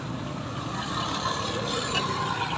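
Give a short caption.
Street market background noise: distant voices over a steady low hum.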